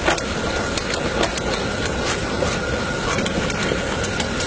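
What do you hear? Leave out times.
Coal-fired miniature live-steam locomotive standing with its fire burning: a steady hiss with many small irregular clicks and crackles.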